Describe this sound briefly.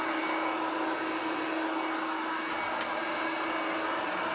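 Hoover Turbomaster upright vacuum cleaner running steadily with a constant motor whine over a rushing air noise as it is pushed across the floor.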